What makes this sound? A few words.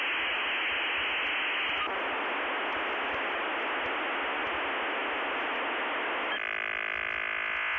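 airbrush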